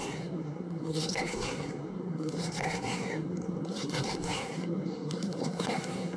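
A kitchen knife cutting a raw lingcod fillet into chunks on a wooden cutting board: soft slicing through the flesh, with a sharp knock of the blade on the board every second or so, two of them close together near the end.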